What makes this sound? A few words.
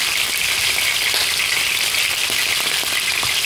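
frying food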